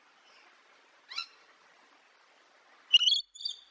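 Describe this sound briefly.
Rainbow lorikeet calling: one short call.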